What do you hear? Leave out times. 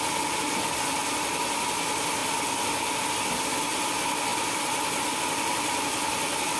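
Large band sawmill running steadily, its band blade set in a huge log: an unbroken mechanical noise with a constant high whine.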